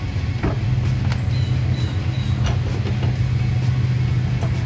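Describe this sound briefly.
A motor vehicle's engine idling steadily with a low hum, over light metal clicks and taps from a bolt being worked by hand into a steel tailgate hinge bracket.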